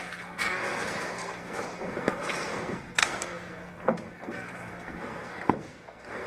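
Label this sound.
airsoft gun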